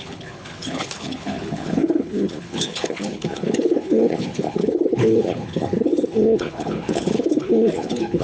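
Racing pigeons cooing: a run of low coos, one after another, starting about one and a half seconds in and growing louder.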